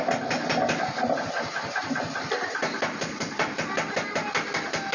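A machine running with a fast, even knocking, several knocks a second, steady throughout.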